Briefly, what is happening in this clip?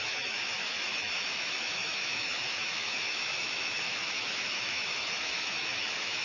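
Engine and wind noise inside the cockpit of a Sonerai I single-seat light aircraft in flight, a steady loud drone with a high steady whine.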